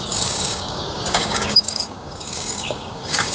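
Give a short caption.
Clicks and clinks of a hand coffee grinder's metal parts being handled, and coffee beans rattling as they are poured into its hopper, with birds chirping in the background.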